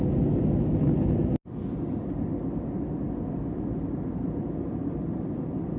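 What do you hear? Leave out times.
Jet airliner cabin noise in flight: the steady rush of the engines and airflow.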